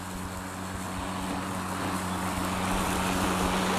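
Ryobi 40-volt brushless cordless self-propelled lawn mower running while cutting grass: a steady electric motor hum under the rush of the spinning blade, growing louder as the mower comes closer.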